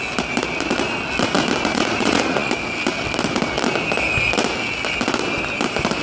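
Aerial fireworks display: shells bursting in rapid, irregular bangs and crackles, many per second, with a thin steady high whistle underneath.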